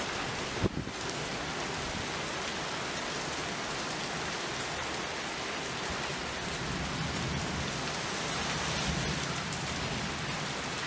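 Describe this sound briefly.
Heavy rain pouring down in a thunderstorm, a steady hiss, with thunder rumbling and swelling up several times.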